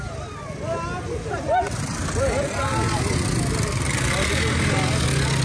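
Voices of people talking over a steady low rumble, with a broad rushing noise swelling from about four seconds in.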